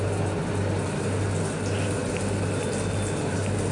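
Yeast-dough ring donuts deep-frying in hot oil, a steady bubbling sizzle with a low hum underneath.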